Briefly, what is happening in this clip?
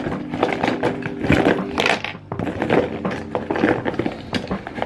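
Plastic makeup products (tubes, brushes, compacts) clicking and clattering against each other and a clear plastic pouch as they are handled and packed, in a quick run of small knocks.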